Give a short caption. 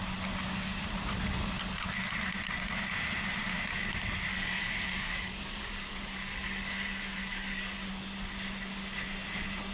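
Watercraft engine running steadily at speed over rumbling wind and rushing water.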